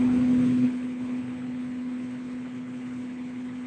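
Cooling fan of a ZHIYUN MOLUS G200 LED video light running at its 300 W extreme-mode output: a steady low hum with a soft rush of air. The air rush is louder for about the first second, then settles to a lower, even level.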